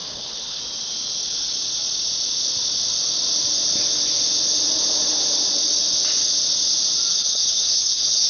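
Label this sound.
cicada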